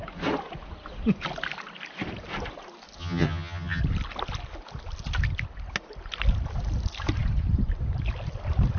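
Canoe paddling: a wooden paddle dipping and pulling through the water in repeated strokes, with splashes, scattered knocks against the canoe, and low gusts of wind on the microphone. A sharp bump of handling right at the start.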